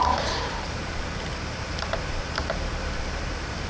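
A few faint, sharp computer mouse clicks over a steady background hiss.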